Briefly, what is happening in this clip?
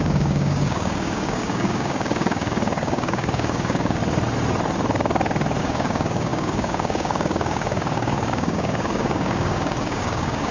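AH-64 Apache attack helicopter's rotors and twin turboshaft engines running steadily at close range while it hovers low and lifts off.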